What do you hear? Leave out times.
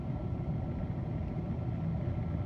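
Boeing 777-200 cabin noise during descent for landing: the engines and rushing air make a steady low roar, heard from inside the cabin, with a faint steady whine above it.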